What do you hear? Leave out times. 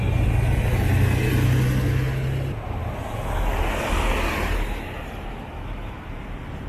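City street traffic.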